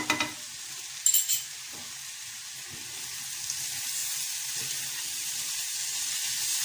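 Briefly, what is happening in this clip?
Sliced mushrooms sizzling in butter in a frying pan while they are stirred with a silicone spatula.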